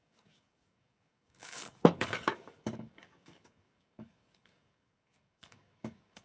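A hook-and-loop (Velcro) fastener being ripped open on a small doll's skirt: a quick crackling tear about one and a half seconds in, followed by a few light taps and clicks of fabric and plastic being handled.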